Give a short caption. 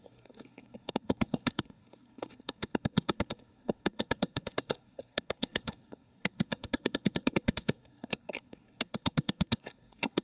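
Metal point tapping and chipping at hard rock around an embedded crystal.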